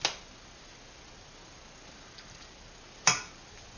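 Two sharp clinks of a metal slotted spoon against a metal saucepan, a light one just after the start and a louder one about three seconds later, with little sound between them.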